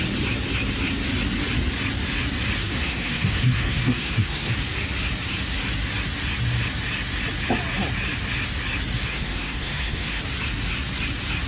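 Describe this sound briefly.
Hand sanding of cured body filler with a dust-extracting sanding block: quick, even back-and-forth rasping strokes over the steady hiss of the extraction vacuum.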